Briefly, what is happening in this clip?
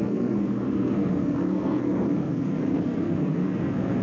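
Offshore racing powerboats running at racing speed as they pass close by. Several engine tones blend into one steady, deep drone, with small rises and falls in pitch later on.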